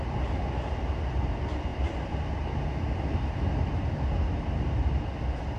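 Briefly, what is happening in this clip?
Class 455 electric multiple unit running at speed, heard from inside the passenger carriage: a steady rumble of wheels on rail.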